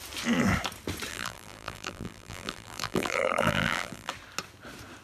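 Two drawn-out wordless vocal sounds, each falling in pitch, about half a second in and about three and a half seconds in. Faint scattered knocks and clicks come between them.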